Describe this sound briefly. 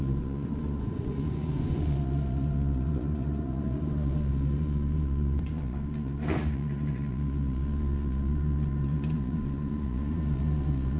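Eurotram running on its rails, a steady low rumble carrying a constant high whine. The electric drive's whine glides slowly down in pitch.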